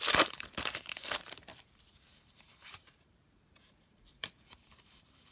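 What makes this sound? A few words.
booster pack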